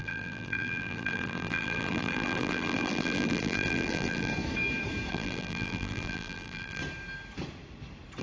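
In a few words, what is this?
crossing bell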